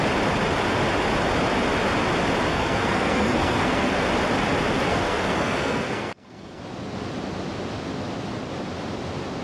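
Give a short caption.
Waterfall: a heavy, steady rush of falling water.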